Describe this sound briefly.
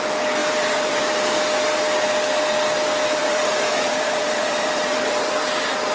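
Shark Rotator Professional Lift-Away (NV501) vacuum running steadily with its dusting brush attachment on carpet pile. The steady rush of suction carries a constant whine from the motor.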